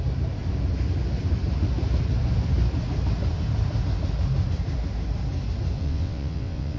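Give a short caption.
Autorack freight cars rolling past with a steady low rumble of steel wheels on rail.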